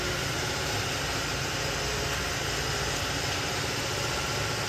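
Truck engine running steadily on the move, heard from inside the cab as an even low drone.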